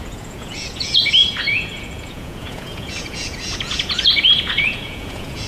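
Morning bird chorus: a phrase of clear, sliding whistled notes sounds about a second in and is repeated about four seconds in, over fainter chirping.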